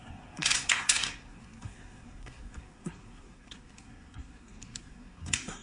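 Small wooden T-shaped puzzle pieces clicking and clacking against each other and the wooden tray as they are lifted out of the cube by hand. There is a quick cluster of clacks about half a second in, another near the end, and lighter taps in between.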